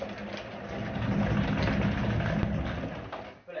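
Large wheeled OSB (oriented strand board) storage box being pulled across concrete paving slabs, its wheels rumbling steadily, loudest in the middle and dying away just before the end.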